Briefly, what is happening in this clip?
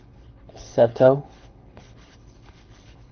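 Stack of trading cards being thumbed through by hand, each card sliding and rubbing off the next in soft scraping strokes.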